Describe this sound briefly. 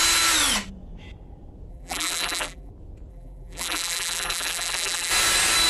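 Cordless drill spinning a brush to clean corrosion off the ATV battery posts.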